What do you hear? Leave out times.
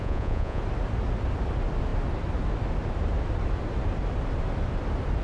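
Waterfall: a steady, even rush of falling water, heaviest in the low end.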